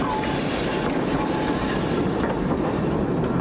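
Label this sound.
steam train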